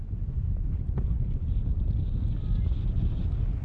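Wind buffeting the microphone of a skier moving downhill, a loud steady low rumble. A higher hiss of skis on snow comes in about halfway through and eases off near the end.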